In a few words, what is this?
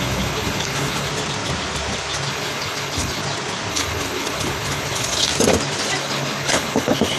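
handling noise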